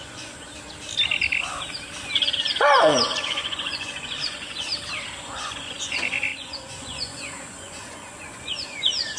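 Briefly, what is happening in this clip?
Forest birds chirping and trilling continuously.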